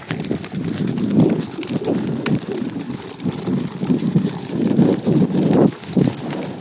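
Running footsteps on asphalt, a quick uneven patter of thuds, with the rumble and knocking of a hand-held phone jostled by the running.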